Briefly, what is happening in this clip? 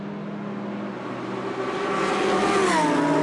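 Several endurance race cars passing one after another at speed on the main straight, their engines growing louder as they approach. Each engine note drops in pitch as its car goes by.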